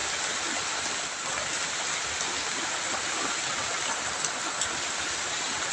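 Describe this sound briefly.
Heavy rain falling steadily, an even hiss that holds without let-up.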